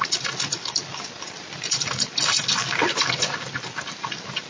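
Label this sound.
kitten suckling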